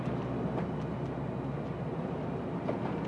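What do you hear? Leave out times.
Interior of a moving city bus: the engine's steady low drone with road noise, and frequent irregular rattles and knocks from the bodywork.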